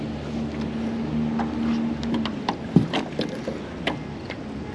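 A steady low hum that stops about two and a half seconds in, then a scatter of sharp knocks and clanks from magnet-fishing gear and scrap metal being handled on a boat.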